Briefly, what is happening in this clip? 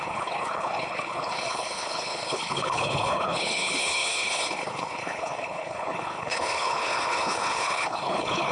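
Scuba diver's regulator breathing underwater.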